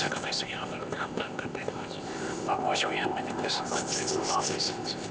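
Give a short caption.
A man's faint whispered prayer, barely above the room tone.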